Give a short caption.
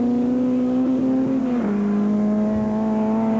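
Racing car engines passing on a circuit.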